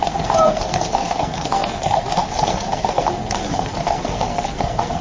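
Hooves of a column of cavalry horses striking the road as they ride past: a run of irregular, overlapping clip-clops.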